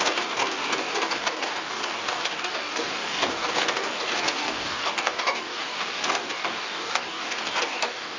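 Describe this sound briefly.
Heavy storm rain: a dense steady hiss with many sharp ticks of drops striking window glass.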